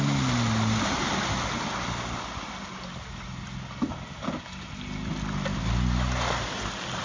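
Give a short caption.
Jeep Wrangler engine revving up and down several times as its tyres spin and churn through deep mud, throwing up slurry.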